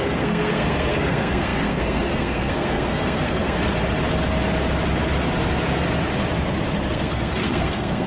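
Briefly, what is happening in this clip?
Scania L94UB single-decker bus with Wright Solar body, heard from inside the passenger cabin while under way: the engine and driveline run with a whine whose pitch slides up and down with speed. It is quieter and lower for a while.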